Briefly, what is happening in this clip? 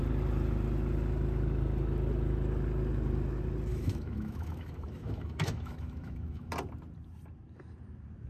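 Mercury outboard motor running at speed with water rushing past the hull.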